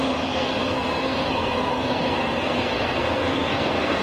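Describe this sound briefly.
Freight cars rolling past close by: the steady noise of steel wheels running on the rails, with steady high and low pitched tones ringing over it.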